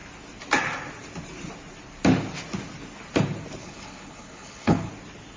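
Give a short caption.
Hard plastic equipment case being set down on a table and its latches snapped open.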